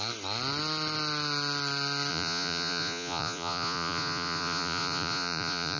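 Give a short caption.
Two-stroke chainsaw running at high revs while cutting lengthwise along a coconut palm log.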